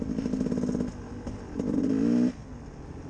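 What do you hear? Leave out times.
Gas Gas EC 300R two-stroke enduro motorcycle engine revving in repeated throttle bursts with quieter let-offs between them.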